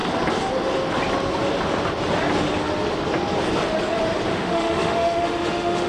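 New York City subway train running on elevated track, heard from inside the car: a steady rumble of wheels on rail with clicking over the rail joints, and a motor whine that slowly rises in pitch.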